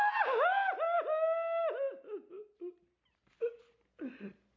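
A folding hand fan snaps open with a clack, then a loud, high, wavering wail with short dips in pitch runs for about two and a half seconds and fades out. A few softer clacks of the fan follow near the end.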